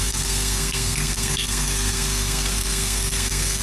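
Marinated chicken pieces deep-frying in hot oil in a karahi: a steady sizzle with a few small pops.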